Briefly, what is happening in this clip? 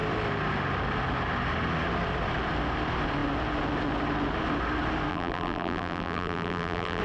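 Dirt modified race car's V8 engine at racing speed, heard onboard.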